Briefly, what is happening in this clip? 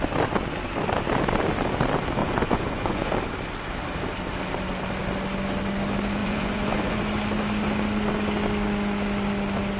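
Toyota MR2 Turbo's turbocharged four-cylinder engine heard from inside the cabin while lapping a race track, with steady road and wind noise.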